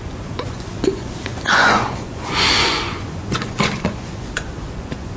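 A person moving about in a quiet small room: a few soft clicks and knocks, and two breathy rushes of noise about one and a half seconds in, the first the loudest.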